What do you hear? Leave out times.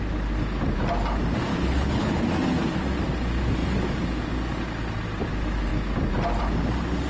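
Heavy diesel engines of a JCB wheel loader and a backhoe loader running and revving while demolishing, with several sharp knocks and clanks.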